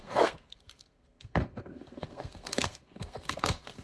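Plastic shrink-wrap on a trading-card box being cut and torn open with a utility knife: a run of short, sharp crinkles and scrapes with brief pauses between them.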